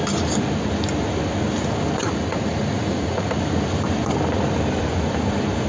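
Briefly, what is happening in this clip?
Small metallic clicks and taps of LED bulb parts and hand tools being handled on a tabletop.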